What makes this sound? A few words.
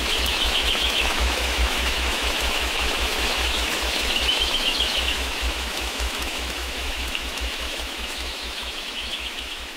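rain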